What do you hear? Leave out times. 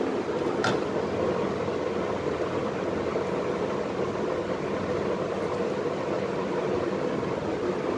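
A steady mechanical hum like a fan.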